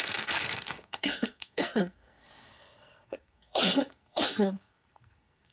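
A woman coughing several times, the loudest two coughs close together about three and a half seconds in. It opens with about a second of crinkling, like plastic packaging being handled.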